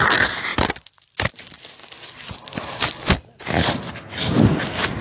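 Close scraping, crunching and knocking on a camera as a wild Asian elephant handles and rubs against it, in irregular bursts with short pauses about a second in and again after three seconds.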